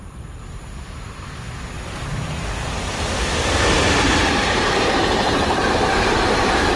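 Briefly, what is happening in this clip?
Electric freight train of double-deck car-carrier wagons, hauled by a Class 186 (TRAXX) electric locomotive, passing close at speed: steel wheels rolling on the rails.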